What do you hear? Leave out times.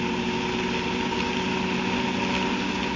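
Motorcycle engine running at road speed.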